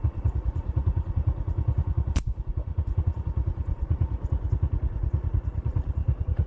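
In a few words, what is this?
motorcycle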